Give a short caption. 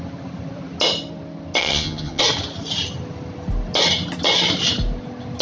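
Spatula scraping and knocking against a metal wok as the finished stir-fry is scooped out.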